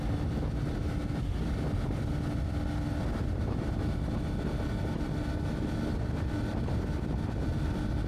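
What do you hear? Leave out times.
Bajaj Pulsar N125's single-cylinder engine running flat out on a top-speed run, holding one steady note under heavy wind rush on the microphone.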